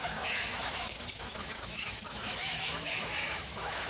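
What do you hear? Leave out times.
A roost of white egrets calling again and again from the trees, over an insect chirring in rapid high pulses.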